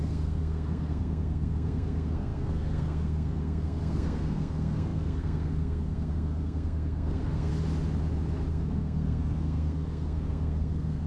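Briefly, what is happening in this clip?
Boat engine running at a steady, unchanging drone while underway, with water rushing past the hull and wind on the microphone.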